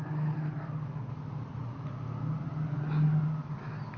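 A motor running with a low, steady hum that swells to its loudest about three seconds in.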